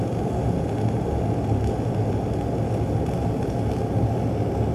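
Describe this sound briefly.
Twin-wire flux-cored (FCAW-G) welding arc burning steadily in a vertical-up groove weld, a continuous hiss over a low rumble.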